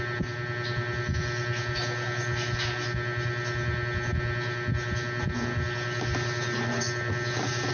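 Steady low electrical hum with a few faint steady tones above it, broken several times by short knocks and thumps.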